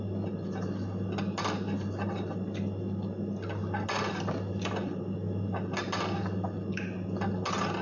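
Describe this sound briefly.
Someone eating crisp slices of raw sour mango: scattered crunching bites and chewing, with light clicks and clinks of fingers and a utensil against a ceramic plate and small bowl. A faint steady low hum runs underneath.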